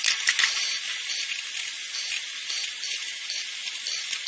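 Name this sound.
marker cap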